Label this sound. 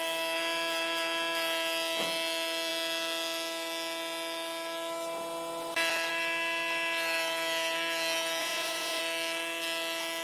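jointer-planer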